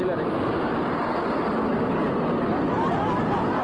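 A loud, steady rushing noise with faint voices under it, dropping away just before the end.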